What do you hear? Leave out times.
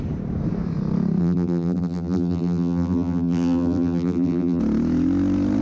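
Motocross bike engine heard from the bike itself, revving up and down repeatedly as the rider works the throttle and gears around the track, with a couple of brief drops where the throttle is closed.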